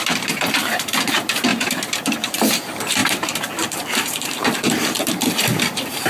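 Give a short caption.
Two dogs play-fighting on a wooden deck: their claws click and scrabble on the boards amid constant scuffling. A few low, drawn-out tones come and go.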